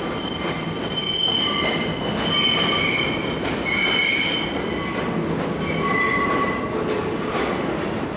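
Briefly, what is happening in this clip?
R68 subway train running into the station on a curve: a rumble of the cars, with the wheels squealing in many shifting high tones.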